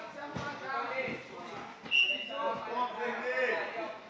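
Overlapping shouts and talk of spectators and coaches in a large hall. About two seconds in comes one short, shrill referee's whistle blast, the loudest sound, which stops the action as the wrestlers go out of bounds.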